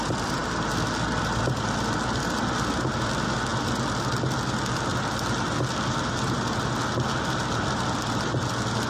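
Inside a car driving on a rain-soaked road: a steady engine and road noise with rain and wet-tyre hiss. A short knock repeats about every one and a half seconds, in time with the windscreen wipers sweeping.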